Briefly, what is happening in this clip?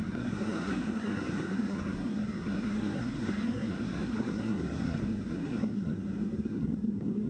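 Motor scooter engine running steadily close to the microphone, with low wind rumble on the microphone as the scooter rides along.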